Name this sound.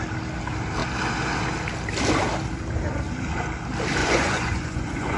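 waves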